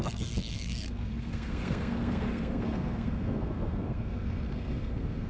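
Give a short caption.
Jetski engine running steadily at trolling pace under heavy wind buffeting on the microphone, with three short hissing bursts of spray as it rides through the chop.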